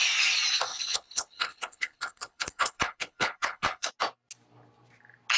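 Angle grinder with a cut-off disc cutting into a wooden block held in a bench vise, stopping about half a second in. Then a hammer taps rapidly at the workpiece, about six quick knocks a second for some three seconds. After a short pause the grinder bites into the wood again near the end.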